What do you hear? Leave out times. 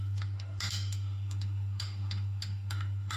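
Metal spoon clinking and scraping against a ribbed glass bowl in many sharp taps as coarsely ground soaked rice is knocked out into a pot of boiling milk.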